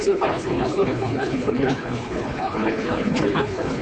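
Indistinct chatter of people talking in a large indoor hall, with a couple of short clicks near the start and again late on.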